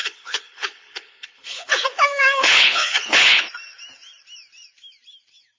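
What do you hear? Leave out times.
Stretches of rapid, pulsing laughter broken by short, loud, smack-like bursts.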